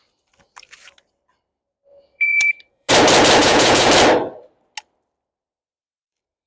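A shot timer beeps once, and about half a second later an AK-pattern rifle fires a rapid string of roughly ten shots lasting about a second and a half. Light gear-handling clicks come before the beep, and a single faint click follows the string.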